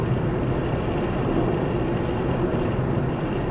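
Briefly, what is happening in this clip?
Car driving at road speed: steady tyre and engine noise.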